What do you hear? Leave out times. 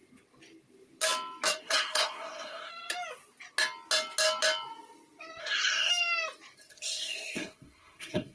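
Several cats meowing in turn.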